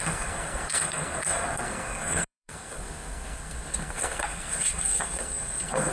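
A few sharp clicks of a knife blade striking a plastic chopping board while cutting pork, then, after an edit, light knocks of a non-stick pot being handled on a stove, the fullest about 6 seconds in.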